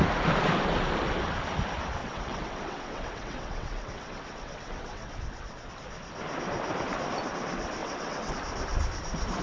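Wind buffeting the microphone: a gusting rush with a low rumble that eases in the middle and picks up again about two-thirds of the way through.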